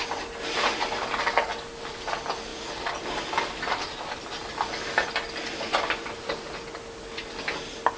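Small hard objects being handled and sorted: irregular light clicks and rattles, over a faint steady hum.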